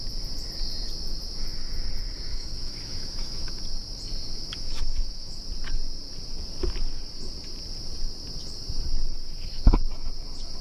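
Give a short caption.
Insect chorus: a steady high-pitched trill.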